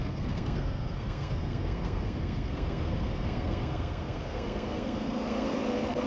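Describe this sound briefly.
Car engine and road noise heard from inside the moving car: a steady low rumble.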